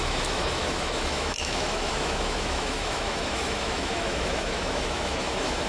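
Steady low background noise of a room or open microphone, with one brief click about a second in.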